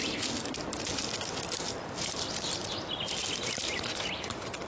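Red squirrel gnawing and stripping a conifer cone: a fast, irregular run of small crunching clicks, with a few sharper clicks at about four seconds.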